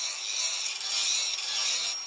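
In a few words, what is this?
angle grinder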